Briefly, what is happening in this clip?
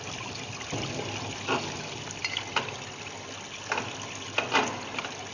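Coolant water streaming and splashing from a pipe over the spiral wire-forming die of a chain link fencing machine into its tray.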